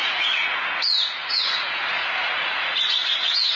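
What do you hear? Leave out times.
Red-whiskered bulbul singing.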